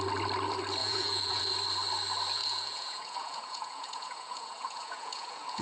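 Underwater bubbling and gurgling of scuba divers' exhaled bubbles, with a low steady hum that stops about halfway through. A lower sound cuts in suddenly near the end.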